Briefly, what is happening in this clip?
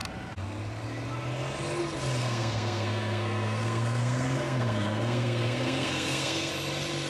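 Farm tractor diesel engines working under full load while pulling a weight-transfer sled.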